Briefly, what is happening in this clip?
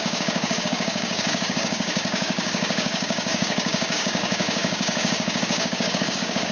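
Garden tractor's small air-cooled engine running steadily, with a rapid, even firing rhythm.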